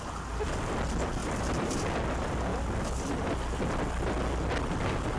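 Fishing boat's engine running steadily under heavy wind rumble on the microphone, with a few brief clicks near the middle.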